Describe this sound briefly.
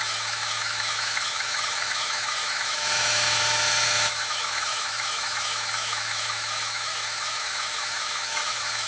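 Belt sander running with a steady motor hum while a rusty hammer head is pressed against the moving belt, grinding its faces flat.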